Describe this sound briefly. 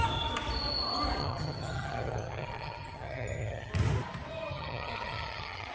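Volleyball play in a gymnasium: several sharp smacks of the ball being struck and hitting the court, with players' voices calling out, all echoing in the large hall.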